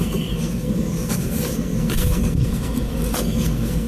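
Handwriting: short scratching strokes of a writing tip on the writing surface, over a steady low hum.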